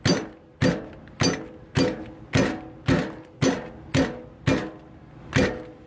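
Cube steak in a plastic freezer bag being pounded flat on a countertop with the flat bottom of a stainless steel espresso maker: a steady run of sharp knocks, about two a second, each with a short ring, with one brief pause about four and a half seconds in.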